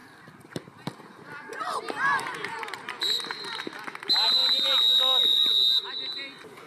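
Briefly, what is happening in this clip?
Youth football match: a sharp kick of the ball.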